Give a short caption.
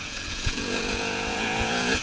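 KTM EXC enduro motorcycle being ridden hard, its engine revving up and dropping back again and again, with repeated knocks and clatter from the bike.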